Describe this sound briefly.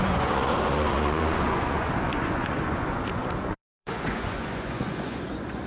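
Road traffic: a car passing.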